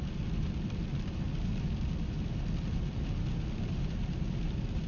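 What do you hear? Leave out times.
Steady low rumble of a car driving on a wet road, heard from inside the cabin, with a fainter hiss above it.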